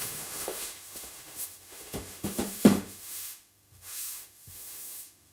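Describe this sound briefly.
Large cardboard shipping box being handled and moved off a table: cardboard rubbing and scraping with several irregular knocks.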